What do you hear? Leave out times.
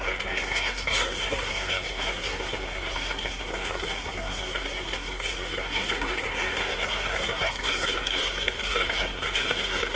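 Air compressor running while compressed air forces water out of the cold-water plumbing lines, the water gushing and sputtering as the lines are blown out for winterizing.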